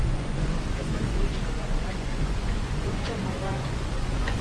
Nova Gorica, Slovenija - Ulica ob bazenu
Slow walking down fast food street.
Recorded with Zoom H5 + AKG C568 B
Nova Gorica, Slovenia